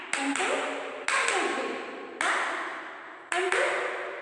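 Hand claps, about six of them at uneven spacing, some in quick pairs, each ringing on with a long echo. They are the counting claps of a children's number game.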